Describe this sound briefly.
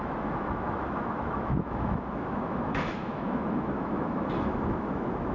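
Steady outdoor rumble and hiss at a trackside as an electric locomotive runs away into the distance.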